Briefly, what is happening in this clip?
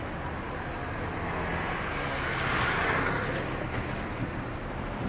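City street ambience: a steady wash of traffic noise.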